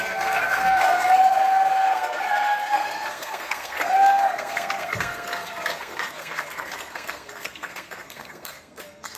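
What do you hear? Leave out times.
Audience in a theatre applauding, with voices calling out and cheering over the clapping.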